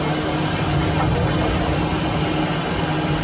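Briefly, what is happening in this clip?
Steady machine hum and noise.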